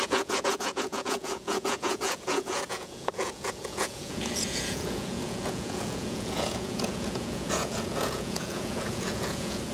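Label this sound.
skate tool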